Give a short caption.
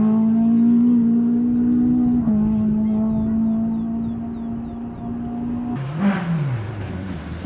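Rally car engines at high revs on a gravel stage, one car after another with abrupt cuts between them.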